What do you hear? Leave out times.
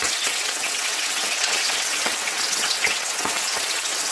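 Flour-dusted chicken wings frying in hot oil in a cast iron skillet: a steady crackling sizzle with many scattered sharper pops.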